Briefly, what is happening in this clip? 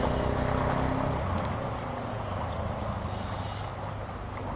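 Steady low rumble of wind on the microphone by the water.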